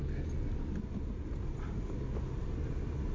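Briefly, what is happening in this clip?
A 4x4 driving on a dirt track: a steady rumble of engine and tyres from the moving vehicle, with a few faint rattles.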